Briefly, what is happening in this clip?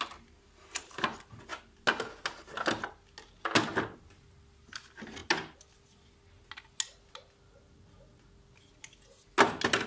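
Hands handling packaging and parts in a hard plastic tool case: crinkling of a plastic bag and knocks and clunks of plastic pieces set into the case's inlay, in irregular bursts.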